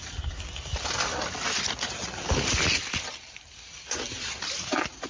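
Corn leaves rustling and brushing against each other as the stalks are pushed aside. There is a single sharp click a little past three and a half seconds in.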